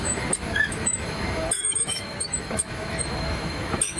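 Narrow-gauge railroad cars rolling slowly past close by: the wheels clunk over the rail joints a few times at uneven spacing, with short high squeaks from the wheels.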